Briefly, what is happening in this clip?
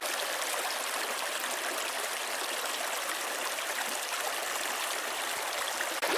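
Shallow stream water rushing and churning over stones. The level jumps abruptly several times.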